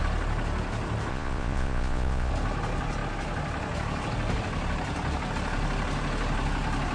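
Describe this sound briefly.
Ram 2500 pickup's engine running at low revs as the truck crawls down bare rock.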